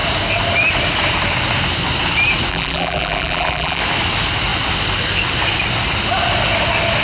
中路坑, 埔里鎮桃米里 - Sound of insects and Frogs
Sound of insects, Frogs chirping, Faced woods
Zoom H2n MS+XY